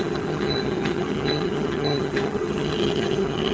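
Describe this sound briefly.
Multifunction colour copier humming steadily, with three faint short high beeps from its touchscreen as settings are pressed.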